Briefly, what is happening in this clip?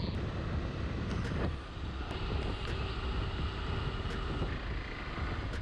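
Motorcycle running on the road, the single-cylinder engine of a KTM 390 Adventure, its note shifting as the speed changes, under a steady rush of wind on the microphone.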